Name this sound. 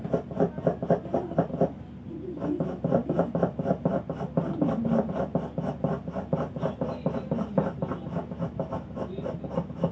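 pencil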